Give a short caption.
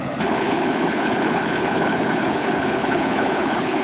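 Scania R580's V8 diesel engine running steadily as the heavily laden truck, hauling an excavator on a lowboy trailer, pulls slowly past.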